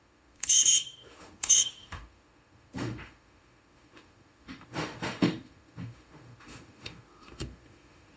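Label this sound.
buzzer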